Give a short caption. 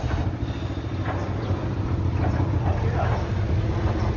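Excavator's diesel engine running steadily, with a few faint knocks and a brief rustle over it.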